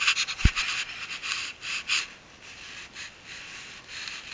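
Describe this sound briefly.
Irregular scraping and rustling close to a body-worn action camera as a person moves about, in clusters separated by short lulls, with three sharp knocks.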